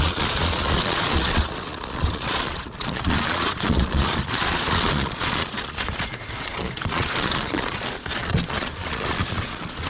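Crumpled newspaper packing rustling and crinkling as hands dig through it in a cardboard box.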